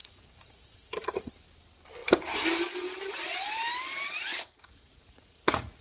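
Cordless drill-driver backing a screw out of a wooden unit: its motor whines for about two seconds, rising steadily in pitch as it speeds up, then stops abruptly. A few short clicks and knocks come before and after.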